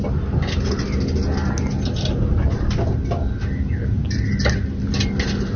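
A Swinhoe's striped squirrel's claws scratching and clicking faintly on wood as it climbs and leaps. The clicks come in a cluster about half a second in and again around four and a half seconds in.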